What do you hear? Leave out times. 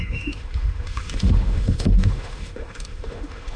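Water lapping and slapping against a plastic kayak hull, with wind on the microphone and several short, loud low thumps.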